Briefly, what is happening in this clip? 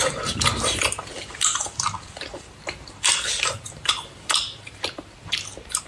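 Close-miked wet eating sounds: chewing and mouth smacks, with sauce-soaked cooked octopus being handled, as a string of short sharp clicks and squelches.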